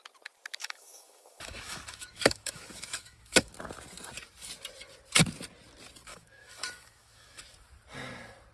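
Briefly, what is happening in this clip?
Steel shovel digging and scraping into soil, bark and wood chips: a quick run of chops and scrapes.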